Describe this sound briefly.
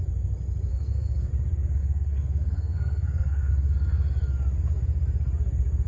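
Steady low rumble, with a continuous high insect drone and a pulsing trill over it.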